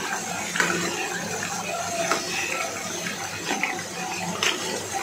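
Bondas deep-frying in hot oil: a faint steady sizzle and crackle, with a few light clicks of a slotted steel spoon against the pan as they are turned.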